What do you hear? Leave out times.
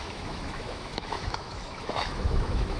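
Steady rushing outdoor noise.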